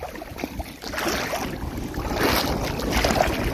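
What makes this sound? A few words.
wind and water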